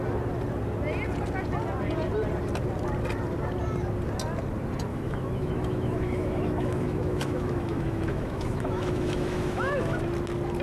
plage municipale, Aix-les-Bains, France - ambiance de plage.
Face au lac ambiance de plage avec bande cyclable en béton.